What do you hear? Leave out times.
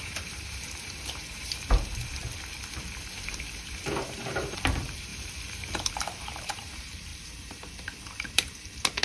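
Thin plastic food packets crinkling and tearing as they are opened and squeezed out over a pot of simmering broth.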